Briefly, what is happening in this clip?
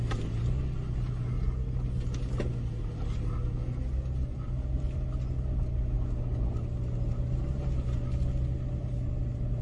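An off-road 4x4 driving slowly over a rough dirt trail, heard from inside the cabin: a steady low engine drone with a faint whine that drifts up and down in pitch, and a few knocks and rattles from bumps in the track.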